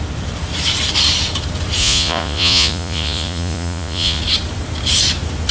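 Cardstock pieces being handled, rustling and scraping in several short bursts, with a faint click a little before two and a half seconds in; a low steady hum underneath.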